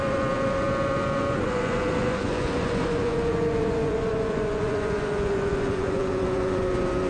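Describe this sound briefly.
Sport motorcycle engine running at a steady throttle while riding, its pitch drifting slowly up and down.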